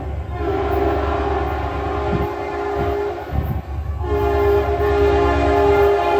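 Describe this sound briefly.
Diesel locomotive horn on a pair of Norfolk Southern SD40-2s sounding a chord in long blasts.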